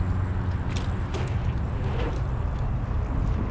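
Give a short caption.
Wind buffeting the microphone over the rumble of mountain bike tyres rolling on the paved pump track's asphalt. A faint hum comes and goes now and then.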